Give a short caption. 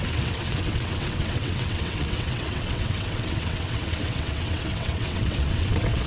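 Vehicle driving.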